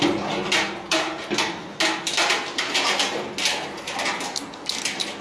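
Several Dobermans eating dry kibble from stainless steel bowls on a tiled floor: an irregular run of sharp crunches and clatters of the bowls.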